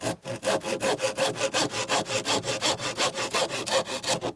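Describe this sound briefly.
Hand saw cutting through a thin wooden canoe rib.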